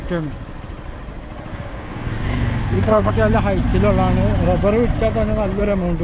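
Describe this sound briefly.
A voice talking over the running engine of a vehicle moving along a road.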